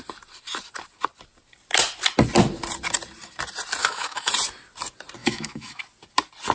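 Handheld corner rounder punch cutting through cardstock: a loud clunk of the punch about two seconds in, amid quieter paper handling and small clicks as the card is fed into the punch.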